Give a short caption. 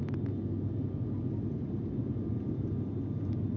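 Steady low rumble of engine and airflow noise inside an airliner cabin on approach to landing.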